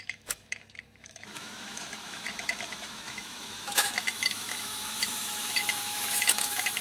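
A small electric motor of a coffee-bar appliance running, with a scatter of sharp clicks and rattles over it; it comes in about a second in, and a sharp knock stands out about three and a half seconds in.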